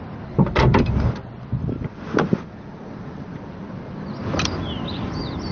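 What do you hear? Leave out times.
Small birds chirping in short repeated phrases over steady outdoor background noise, with a handful of sharp knocks or clunks.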